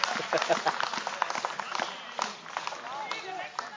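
Men's voices calling out and chatting on a football pitch just after a goal, with scattered short sharp claps.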